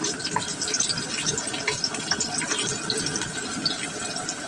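Sliced red onions sizzling in hot cooking oil in a wok: a steady hiss dotted with many small crackling pops.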